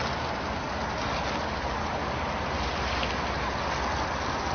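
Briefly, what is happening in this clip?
Small motor boat's engine running steadily as it approaches, a low hum over a hiss of water and air.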